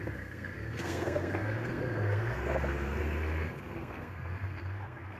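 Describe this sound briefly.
Low, steady hum of an idling vehicle engine with quiet, indistinct voices of people nearby.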